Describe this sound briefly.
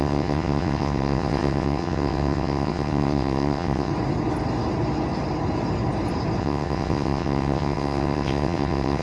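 Steady road and engine noise of a car cruising on a highway, heard from inside the cabin, with a constant low hum and no change in speed.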